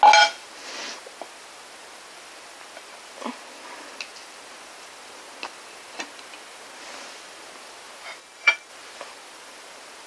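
A fridge door being shut with a short, loud knock near the start. Then a few faint clicks and taps as a sauce bottle is handled, with a sharper click near the end.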